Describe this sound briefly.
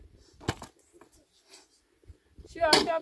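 Pickaxe and shovel digging into dry, stony earth.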